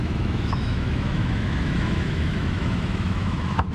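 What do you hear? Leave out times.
Meat cleaver chopping crocodile meat on a thick wooden chopping block: irregular sharp knocks, some in quick pairs, over a steady low rumble of traffic.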